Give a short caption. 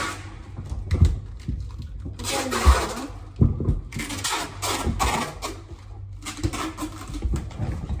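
Irregular rustling and crinkling with occasional light knocks, as of goods and their packaging being handled.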